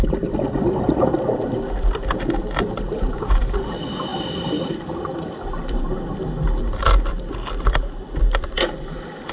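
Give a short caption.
Underwater sound picked up by a camera in its waterproof housing.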